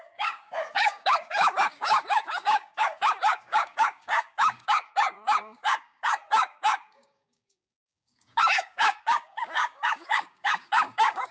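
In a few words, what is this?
dog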